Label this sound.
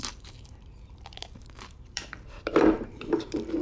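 eating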